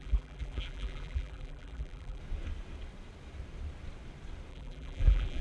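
Skis sliding downhill over snow, heard through a GoPro worn by the skier: a low hiss with dull thumps from bumps and wind on the camera, growing louder near the end.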